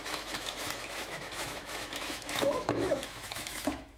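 Packing paper rustling and crinkling as it is pulled from a cardboard shipping box and crumpled in the hand, with the box's cardboard flaps rubbing. The dense crackling stops sharply about four seconds in.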